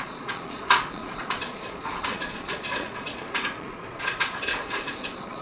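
Cat eating from a pet bowl: an irregular run of small crunches and clicks of food and teeth against the bowl, the sharpest about half a second in.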